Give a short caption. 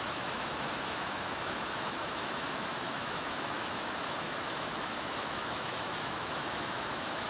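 South Fork Snoqualmie River in flood after heavy rain, rapids rushing over rocks in a steady, unbroken whitewater rush.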